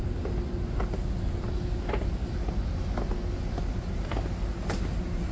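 Footsteps, about two a second, each a sharp tick, over a steady low rumble.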